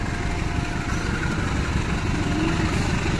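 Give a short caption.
Diesel locomotive engine running with a steady low rumble as it hauls a passenger train slowly out of the station.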